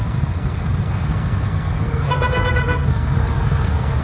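Heavy vehicle's engine running with a steady low rumble, and a horn sounded once for under a second about two seconds in.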